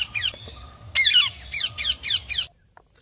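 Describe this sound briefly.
Indian ringneck parrot giving a rapid string of short, shrill squawks, each falling in pitch.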